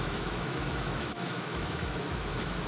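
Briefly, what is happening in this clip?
Steady low rumbling background noise with a faint hiss, with a few faint light clicks.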